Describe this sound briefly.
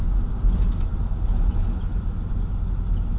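Truck engine running while driving, heard from inside the cab with road and tyre noise.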